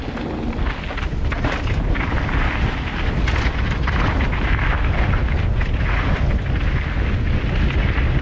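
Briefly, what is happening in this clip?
Wind buffeting an action camera's microphone while a mountain bike rolls fast over a gravel and dirt trail. Tyres rumble steadily, and the chain and frame clatter at each bump.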